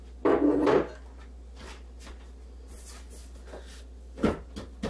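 Two sharp knocks about half a second apart, from something set down hard or shut at the kitchen counter, then two softer thumps near the end.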